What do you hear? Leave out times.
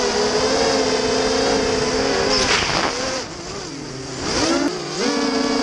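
FPV quadcopter's brushless motors and propellers whining, the pitch rising and falling with the throttle.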